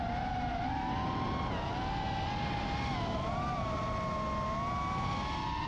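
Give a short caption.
High-pitched whine of a model aircraft's engine, its pitch wavering up and down as the throttle and airspeed change, over a heavy rush of wind noise in flight.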